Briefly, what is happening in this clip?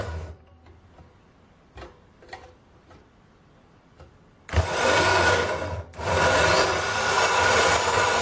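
VEVOR 1100-watt variable-speed portable bandsaw cutting thin-walled steel tube at low speed.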